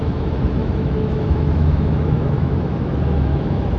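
Jet airliner's engines running steadily at taxi idle: an even rumble and hiss with a faint steady tone.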